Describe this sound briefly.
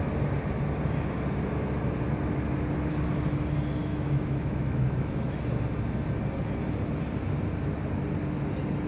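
Steady railway station ambience under the train shed: a continuous low hum from the trains standing at the platforms.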